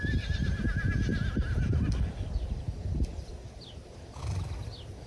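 A horse whinnies once: a long, wavering call lasting about two seconds that trails off. Under it runs an irregular low rumble, and a few faint, short falling chirps come later.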